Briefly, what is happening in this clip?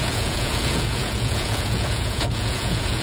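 Heavy downpour falling hard on a moving car's roof and windscreen, heard from inside the cabin, steady and dense, with a low road rumble underneath.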